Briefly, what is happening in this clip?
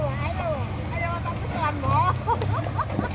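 Small off-road 4x4 engine running low and steady as the vehicles crawl over a rough dirt track, with people's voices calling and chattering over it.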